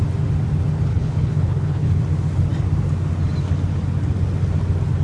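Tour boat's engine running under way with a steady low drone, with wind on the microphone.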